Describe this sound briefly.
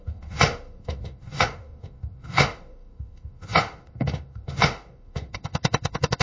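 Chef's knife chopping on a wooden cutting board.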